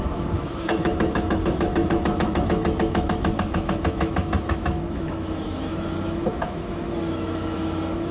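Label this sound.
hydraulic breaker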